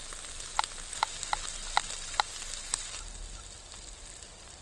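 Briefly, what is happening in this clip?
Bacon bits, sausage and onion frying in oil in a Trangia storm-cooker pot, a steady sizzle.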